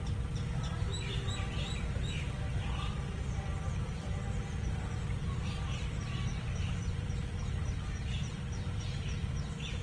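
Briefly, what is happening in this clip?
Birds chirping in short, scattered calls over a steady low rumble and a faint steady hum.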